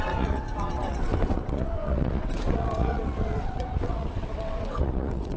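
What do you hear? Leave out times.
Wind buffeting an action camera's microphone as a downhill mountain bike runs fast over rough dirt, the bike rattling throughout with a few sharp knocks from bumps and impacts.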